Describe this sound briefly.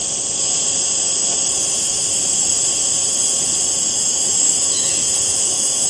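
A steady chorus of crickets and other insects, several high pitches sounding at once.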